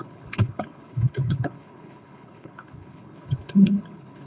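Computer keyboard keys clicking in scattered taps while code is typed, with a pause of about two seconds in the middle. A short low hum of a voice comes near the end.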